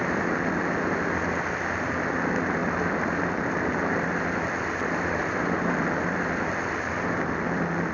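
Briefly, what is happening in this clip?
Old Fogey RC plane's electric motor and propeller running in flight, a steady drone with a constant hum under rushing wind noise, picked up by a small camera mounted on the airframe.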